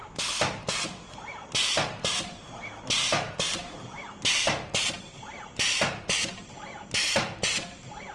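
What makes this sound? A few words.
hot stamp machine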